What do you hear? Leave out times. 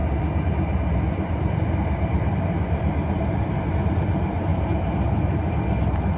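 Diesel locomotives of a loaded coal train, heard as a steady low rumble with a faint whine above it.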